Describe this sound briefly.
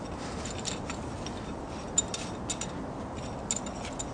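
Light metallic clicks and clinks from a C-clamp being turned by hand to press a brake caliper's pistons back into their bores.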